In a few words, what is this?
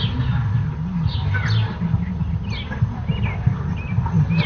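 bird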